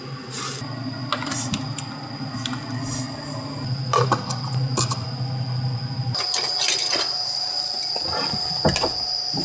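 Light clicks and rustles of artificial plant vines being handled and hung up, over a steady low hum that stops abruptly about six seconds in. After that a faint steady high-pitched tone remains, with a few more clicks.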